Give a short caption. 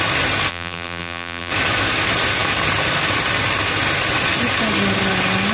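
Beef chunks searing in a hot enamelled cast-iron casserole, a steady sizzle.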